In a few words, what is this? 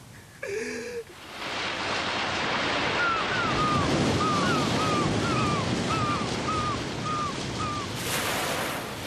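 ocean waves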